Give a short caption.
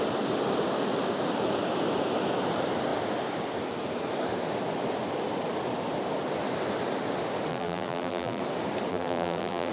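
Swollen creek running high with floodwater after heavy rain, a steady rushing of water.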